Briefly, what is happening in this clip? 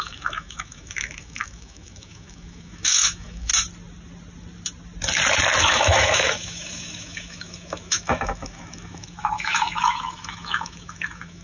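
Water poured in short splashes onto lumps of jaggery in a cooking pot, three pours in all.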